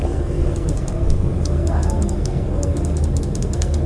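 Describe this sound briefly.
Computer keyboard keys clicking in quick runs.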